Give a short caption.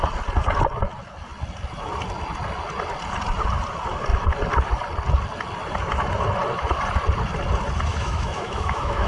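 Mountain bike riding over a rough trail.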